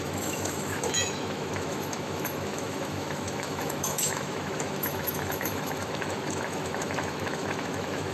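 Grated raw mango simmering in thin sugar syrup in a steel pan, a steady bubbling and crackle as the syrup cooks down. A steel spoon clinks lightly against the pan about a second in and again around four seconds.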